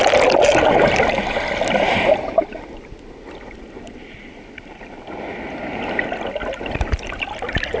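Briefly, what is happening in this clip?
Sea water washing and splashing around a camera at the surface.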